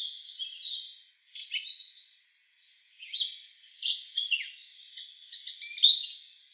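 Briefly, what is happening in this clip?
A songbird singing a string of varied, high chirped and whistled phrases.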